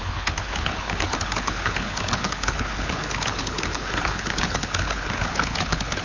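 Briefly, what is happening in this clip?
HO scale model train running on KATO Unitrack: a steady fine clatter of wheels over the rails and joints.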